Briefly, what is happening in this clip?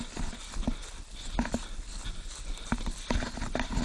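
Running footsteps of a group of people jogging on a dirt forest trail.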